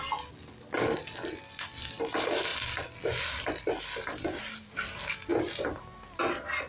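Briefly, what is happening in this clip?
Slotted metal spatula scraping and clinking against a metal frying pan as a fried egg is loosened and turned, with the egg sizzling in the oil.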